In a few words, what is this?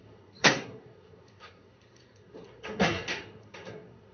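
car body panel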